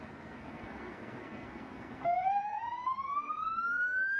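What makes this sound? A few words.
fire engine siren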